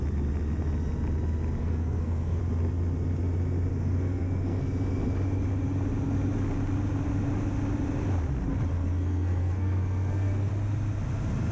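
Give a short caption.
A 2008 Kawasaki Z750's inline-four engine running steadily while the bike is ridden, its pitch drifting slowly up and down, under a constant rush of wind noise.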